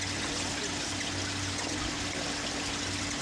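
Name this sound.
hummingbird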